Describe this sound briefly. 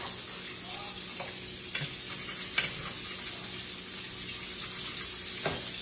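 Salmon fillets searing in hot oil in a frying pan: a steady sizzle, with a few short clicks now and then.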